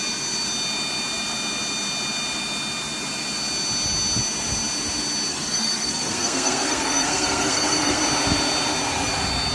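Electric blower fan and water-cooling pump of a DIY Peltier car air-conditioner running, a steady rushing sound with a thin high whine. A lower hum builds from about six seconds in, and there are a few low bumps.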